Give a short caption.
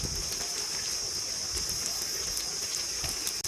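Bread pakoras deep-frying in hot oil: a steady sizzle with many scattered crackles and pops, under a constant high-pitched whine.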